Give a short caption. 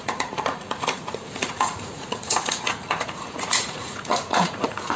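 Irregular light clicks and knocks from hands handling a toy RC off-road car's plastic chassis, battery and battery cover. The car's motor is not running.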